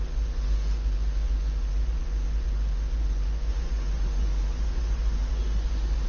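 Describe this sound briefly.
Steady low electrical hum with hiss and faint high-pitched whine from the recording setup, with no speech.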